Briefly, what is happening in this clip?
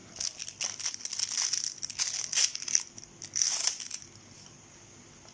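Thin clear plastic wrapper crinkling as it is torn open to free a plastic food pick.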